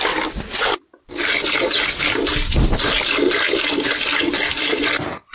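Milk squirting into a bucket as a cow is milked by hand, a quick rhythm of squirts, broken off briefly just after half a second in, with one dull thump about two and a half seconds in.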